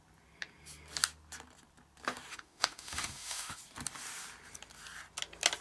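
Origami paper being handled: a pre-creased square turned over, folded diagonally in half and creased down by hand. It gives scattered paper crackles and sharp taps, with a stretch of soft rubbing about halfway through.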